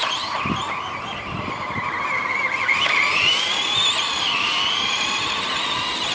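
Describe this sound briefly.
Electric RC car's motor whining.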